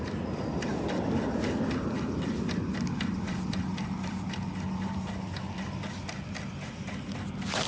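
Lure retrieve on a spinning rod and reel: faint irregular ticks over a low steady rumble. Near the end comes a sudden loud burst as a speckled trout strikes the lure and is hooked.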